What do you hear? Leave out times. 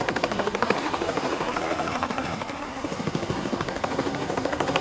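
Small battery-powered DC hobby motor spinning the plastic rotor of a homemade toy helicopter. It gives a steady motor hum under a rushing whir of the blades.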